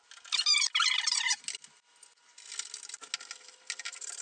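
Wooden trim piece being fitted and fastened by hand onto a wood dresser frame: a burst of squeaking from about half a second in to past the first second, then faint scattered clicks.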